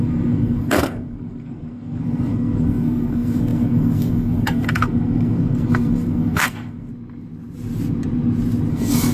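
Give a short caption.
AR-15 pistol firing at an indoor range, with a loud echo after every string.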